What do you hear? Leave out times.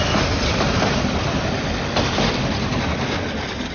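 Passenger coaches of a train passing close by, steel wheels clattering over the rails inside a steady rush of running noise.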